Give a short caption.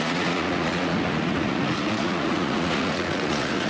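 A pack of dirt bikes racing on an indoor arenacross track, many engines running hard together in one loud, steady drone that echoes under the arena roof.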